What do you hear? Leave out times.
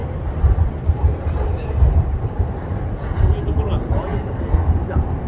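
City street ambience: indistinct voices of passers-by and traffic over a heavy, uneven low rumble.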